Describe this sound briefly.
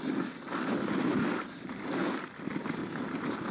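Skis carving and scraping over groomed, packed snow during a run of linked turns.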